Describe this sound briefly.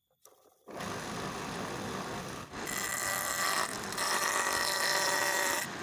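Wood turning: a hand chisel cuts into a wooden table-leg blank spinning on a motor-driven lathe, making a loud, steady scraping that breaks off briefly again and again as the tool lifts and bites.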